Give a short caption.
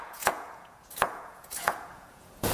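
Chef's knife chopping a green bell pepper on a wooden cutting board.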